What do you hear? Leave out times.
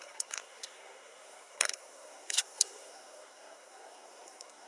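Scattered sharp clicks and light metal clinks of hand tools, a 3/8 ratchet with extension and U-joint, being handled while working on a spark plug, over a faint steady background.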